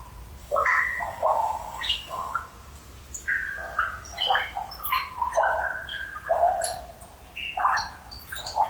Soundscapes > Nature
cave dripping water
Field-recording from the entrance of a small cave with water on the floor and water dripping from the cave ceiling. Edited to reduce the wind sound a bit.
cave, dripping, field-recording, water